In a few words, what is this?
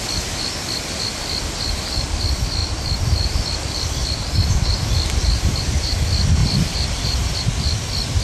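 insect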